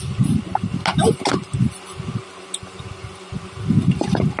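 Small clicks and rustling of a child's hands picking at fried chicken in a bowl: two sharp clicks about a second in, a quiet stretch, then a quick run of clicks and rustles near the end.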